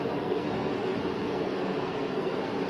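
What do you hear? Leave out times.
Reddy Heater propane forced-air heater (30,000–55,000 BTU).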